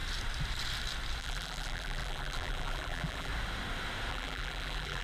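Plastic bag crinkling as a spinning reel is pulled out of it, mostly in the first second or so, over a low steady rumble of wind on the microphone.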